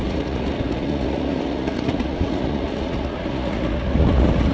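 Wind buffeting the camera microphone over the roar of a longboard's big urethane racing wheels rolling fast on asphalt, a steady rough rush that gets louder near the end.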